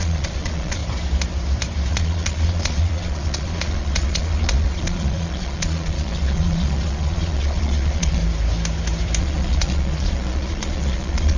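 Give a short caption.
Prairie dogs gnawing dry, uncooked noodles.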